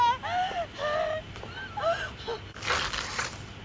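A woman's short, high, wavering cries and whimpers, several in the first two and a half seconds, followed by a harsh breathy gasp about three seconds in; faint.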